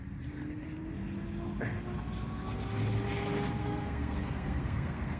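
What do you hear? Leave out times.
Steady traffic noise from a busy road, with wind on the microphone.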